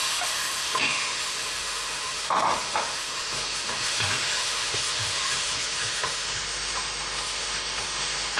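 Chopped onions and garlic sizzling steadily in hot olive oil in a stainless steel pot while being stirred with a wooden spoon, as they sweat towards translucent. A few sharp knocks sound over the sizzle, the loudest about two and a half seconds in.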